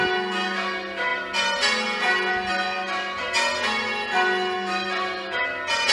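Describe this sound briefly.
A ring of six church bells, tenor 13 cwt in F#, rung full circle, one bell after another in a steady, even rhythm, heard from outside the tower. The front three are John Rudhall bells of 1810 and the back three Mears and Stainbank bells of 1961.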